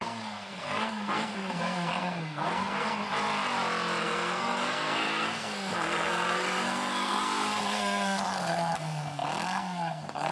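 Race-prepared hatchback's engine revving hard through a cone slalom, its pitch climbing and dropping every second or two as the driver accelerates and lifts between the cones. A brief dropout comes just at the start.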